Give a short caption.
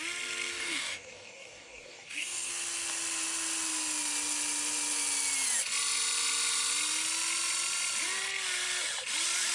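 Huina RC excavator's electric motors whining in short start-and-stop runs as the boom, arm and bucket move to dig soil.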